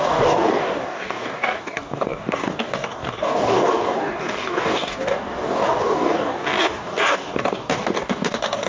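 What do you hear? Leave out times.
Skateboard wheels rolling through a concrete bowl, the roll swelling and fading with each pass up and down the walls, broken by many sharp clacks and scrapes of the trucks and board on the metal pipe coping.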